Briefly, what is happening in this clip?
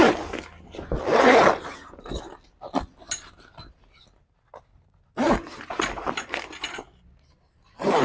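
Heavy canvas annex sidewall rustling and scraping as it is pulled and worked into place, in several separate bursts with short pauses between.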